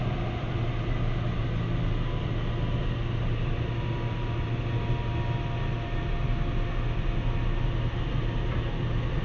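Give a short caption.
Busan Metro 2000 series subway car running at speed, heard from inside the car: a steady low rumble of wheels and running gear.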